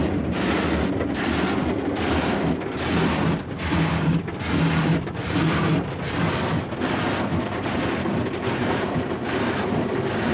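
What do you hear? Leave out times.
An Autec soft-touch car wash working over the car, heard from inside the cabin: water spraying and cloth brushes scrubbing against the body and glass.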